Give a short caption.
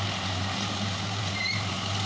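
Samrat 510 mini combine harvester running under load while harvesting wheat: a steady, low engine-and-machinery drone that pulses slightly.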